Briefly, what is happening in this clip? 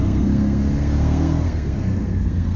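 Kawasaki KVF 750 Brute Force ATV's V-twin engine running under load, revving up and easing off again and again.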